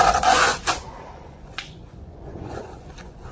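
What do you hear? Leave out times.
Plastic bubble wrap and film being torn and pulled off a machine.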